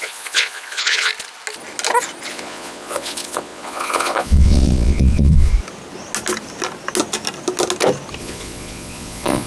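Clinks, taps and knocks of battery-pack parts (finned aluminium case pieces and cell modules) being picked up and set down on a wooden workbench, with a heavier low rumble lasting about a second around four and a half seconds in.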